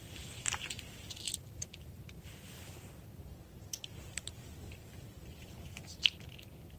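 An orange-and-white cat crunching dry kibble from a bowl: faint, irregular crunches and clicks, with one sharper click near the end, over a low steady rumble.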